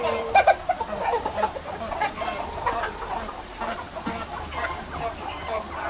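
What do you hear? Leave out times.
A large flock of chickens clucking and chattering throughout.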